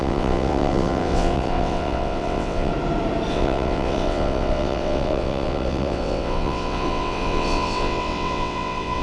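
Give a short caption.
Kawasaki R142A subway train pulling into an underground station and slowing along the platform.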